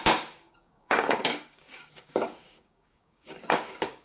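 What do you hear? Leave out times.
Small wooden-handled hammer tapping a small pin into an MDF board.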